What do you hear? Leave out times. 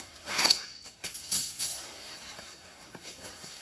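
A folding camping cot being unpacked from its nylon carry bag onto a concrete floor.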